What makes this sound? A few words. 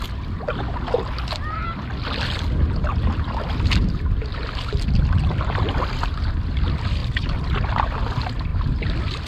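kayak paddle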